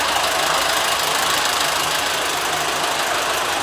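Jeepney's Isuzu 4DR5 four-cylinder diesel engine idling steadily.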